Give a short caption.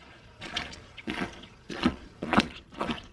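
Apple wine must being stirred in a plastic fermenting bucket with a long plastic spoon: the hot sugar water and the bag of chopped apples slosh.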